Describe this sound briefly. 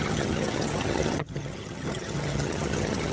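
Shallow rocky stream rushing steadily over stones and boulders.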